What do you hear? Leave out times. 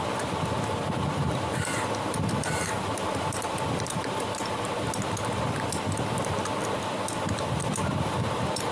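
Irregular small metallic clicks and taps of a metal tool working at the lock on a housing-side bolt of a Bajaj auto rickshaw two-stroke engine's crankcase, over a steady low hum.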